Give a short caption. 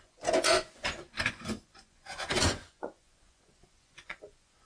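Generator rolling down wooden truck ramps on its wheels while the rope pays out through a Tuf Tug rope hoist.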